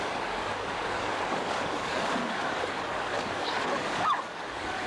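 Steady rush of water pouring out of a water slide's chute into its splash pool, with riders splashing in on inner tubes. A brief high cry cuts through about four seconds in.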